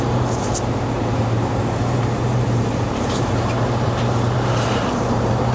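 Steady low hum of supermarket refrigerated display cabinets along a chilled aisle, with a few faint clicks.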